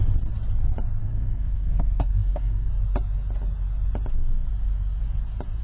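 A school bus, heard from inside, running along a street with a steady low engine and road rumble. Sharp, irregularly spaced clicks and knocks come through the rumble, the kind of rattles a bus body makes over the road.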